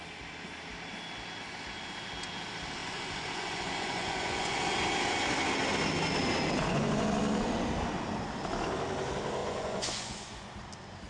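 International tractor-trailer driving past on a snowy road. Its engine and road noise grow louder as it approaches, peak as it passes about five and a half to seven and a half seconds in, then fade as it pulls away, with a short hiss about ten seconds in.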